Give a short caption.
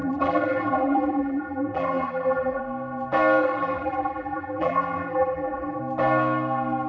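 Great church bell, the Grand'Cloche, swinging high in full peal.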